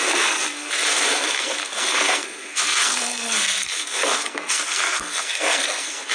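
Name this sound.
slime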